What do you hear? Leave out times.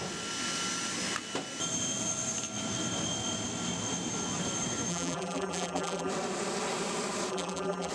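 Steady mechanical rushing noise with high whining tones.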